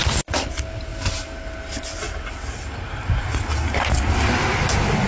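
Mostly quiet indoor room tone with a few faint knocks and clicks, one clearer knock about three and a half seconds in. At the very start, a short burst of outdoor wind noise is cut off suddenly.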